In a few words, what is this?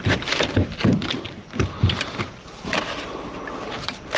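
fish handling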